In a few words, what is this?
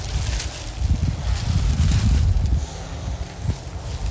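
wind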